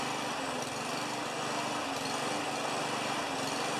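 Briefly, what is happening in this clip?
Honda lawn mower engine running on gasoline squirted by hand into the carburetor, its speed surging up and down in waves.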